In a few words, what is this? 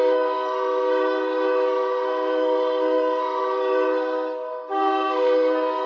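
goal horn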